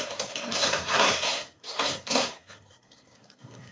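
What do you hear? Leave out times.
Water running in a few short spurts with pauses between them, and a few sharp clicks.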